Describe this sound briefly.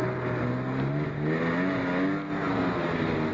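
Snowmobile engine running under way, its pitch rising and falling as the throttle is opened and eased off.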